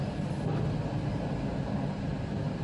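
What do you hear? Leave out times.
ET2M electric multiple unit running at speed, heard from inside a passenger car: a steady rumble of wheels on rail.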